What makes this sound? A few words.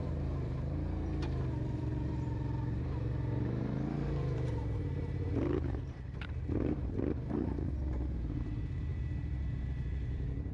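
ATV engine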